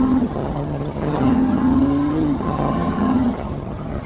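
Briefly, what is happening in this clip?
Motorcycle engine under way, its pitch rising with the throttle, holding.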